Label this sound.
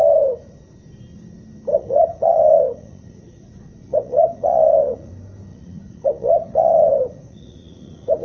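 dove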